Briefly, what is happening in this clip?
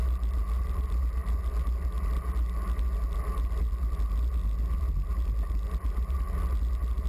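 Wind buffeting the microphone of a handlebar-mounted action camera on a moving bicycle: a loud, steady low rumble with a steady mid-pitched tone above it.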